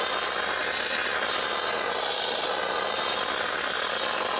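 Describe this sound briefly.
Kärcher SC 4 EasyFix steam cleaner hissing steadily as steam jets from its cloth-padded hand nozzle, which is worked over a fabric car door panel.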